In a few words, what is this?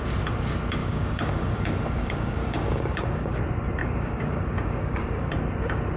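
clicking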